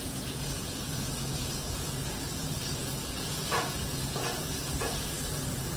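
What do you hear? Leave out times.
Lamb cutlets sizzling in a frying pan.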